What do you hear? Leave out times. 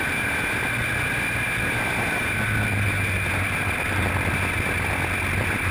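Small engine of a quarter midget race car running hard on track, heard on board from the driver's seat.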